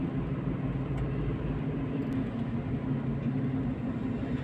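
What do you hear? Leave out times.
Car engine and road noise heard from inside the cabin while driving, a steady drone, with a few brief louder swells.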